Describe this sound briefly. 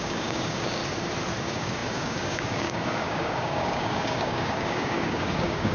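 Steady heavy rain falling.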